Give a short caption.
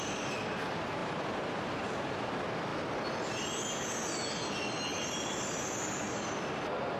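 E5/E6 coupled Shinkansen (Hayabusa + Komachi) moving along the platform with a steady rumble.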